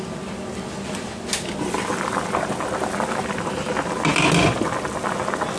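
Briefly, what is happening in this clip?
A pot of meat boiling, a steady bubbling.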